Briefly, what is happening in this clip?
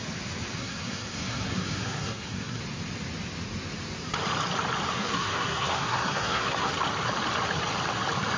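Breaded chicken pieces sizzling on a wire mesh grill over charcoal, a steady crackling hiss.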